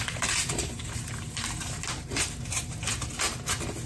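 A stack of baseball cards and its wrapping being handled on a tabletop: a run of irregular quick clicks and light rustling.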